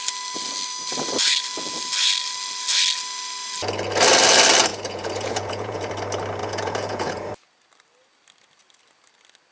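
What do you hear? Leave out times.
Benchtop drill press running, its bit cutting through a thin painted metal panel with a few swells as it bites.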